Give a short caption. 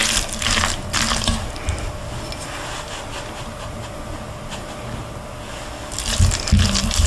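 Spatula stirring and mashing a wet salmon patty mixture in a mixing bowl, working in flour: squelching strokes and scraping against the bowl, with a few soft knocks.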